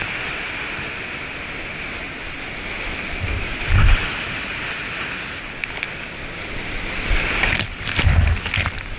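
Whitewater rapids rushing around a kayak, with heavy thuds and splashes as waves break over the bow and spray hits the camera: one about three and a half seconds in and a run of them in the last two seconds.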